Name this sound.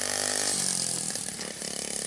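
dirt bike engine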